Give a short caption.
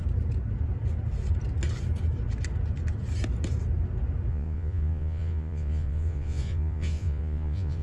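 Baseball trading cards being flipped through one at a time in the hand, with soft slides and light ticks of card stock. A steady low hum runs underneath.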